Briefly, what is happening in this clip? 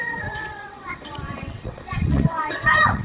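High-pitched, drawn-out voice sounds without words.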